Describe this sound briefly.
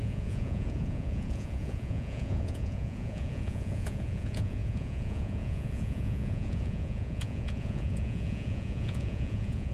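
Steady low rumble of a Thalys TGV high-speed train running at speed, heard inside the passenger coach, with a few faint ticks from the coach.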